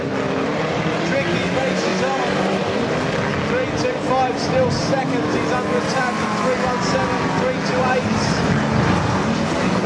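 Several banger racing cars' engines running as they race and jostle round a shale track, with a public-address commentator's voice carrying over them.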